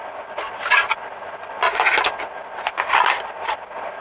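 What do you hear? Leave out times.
Small, sharp plastic clicks and rattles, about half a dozen at uneven intervals: a portable CD player and a CD jewel case being handled and opened.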